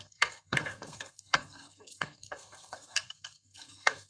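Bare hands squeezing and kneading raw minced meat on a plate: irregular wet squelches and small slaps, a few each second.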